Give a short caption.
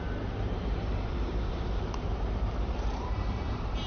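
Diesel engines of heavily loaded river barges running steadily.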